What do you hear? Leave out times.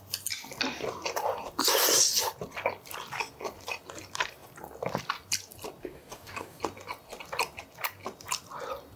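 Close-miked chewing of soft braised pork and kimchi, with wet mouth clicks and lip smacks coming fast and irregularly.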